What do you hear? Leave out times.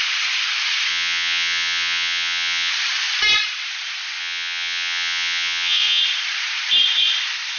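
Hands rubbing and kneading bare skin on the shoulders and neck during a head and body massage: a steady, thin friction hiss with brief high squeaks.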